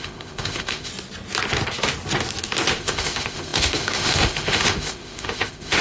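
Trading-card packaging being handled and opened: crinkling and rustling with a run of sharp clicks, loudest a little past the middle.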